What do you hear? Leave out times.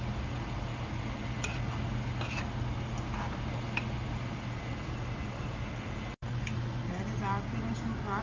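A utensil clinking and scraping now and then against a metal roasting pan while vegetables and ravioli in sauce are stirred, over a steady low hum.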